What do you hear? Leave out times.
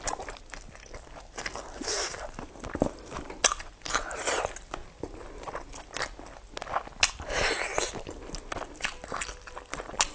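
A person eating: biting and chewing meat off a curried chicken drumstick bone, with many short sharp clicks and smacks at irregular intervals.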